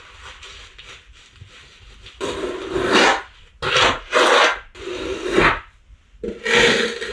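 A flat steel knife scraping and smearing mortar over the end of a foam shower curb and the wall joint. It is quiet and scratchy at first, then comes in five loud scraping strokes starting about two and a half seconds in.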